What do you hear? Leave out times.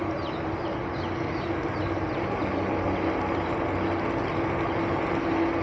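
Steady wind and tyre noise from riding a JackRabbit micro e-bike along a road, with a steady low hum underneath.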